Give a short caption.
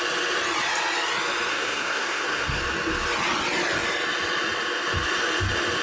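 Handheld gas torch burning with a steady hiss while its flame heats a copper pipe joint for soldering.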